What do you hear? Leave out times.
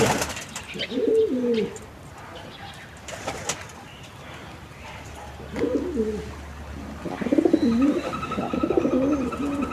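Domestic pigeons cooing, many low warbling coos overlapping one after another.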